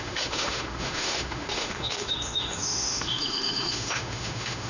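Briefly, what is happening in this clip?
Blue painter's tape being pulled off the roll and torn into strips while masking a car door, heard as a run of short rasps and snaps.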